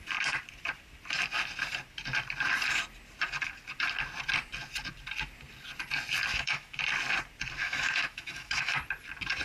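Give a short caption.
Handmade wooden trammels of Archimedes turned by hand: the wooden sliders scrape and click along the crossed grooves of the wooden base in an irregular, continuous run of rubbing and clattering.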